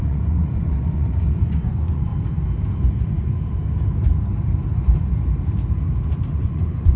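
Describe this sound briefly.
Steady low rumble of an airliner cabin while the plane sits at the gate.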